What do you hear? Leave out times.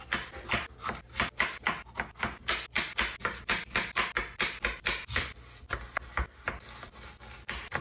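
Kitchen knife slicing bell pepper on a plastic cutting board.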